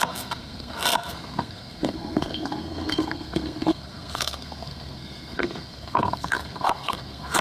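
Knife chopping carrots on a plastic cutting board: single sharp knocks of the blade on the board, coming quicker near the end. In between, the chopped carrots are tipped off the board into the cooking pot.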